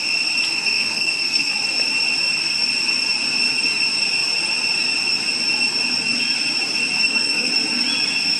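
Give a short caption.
Steady, high-pitched insect drone, holding one unchanging pitch throughout.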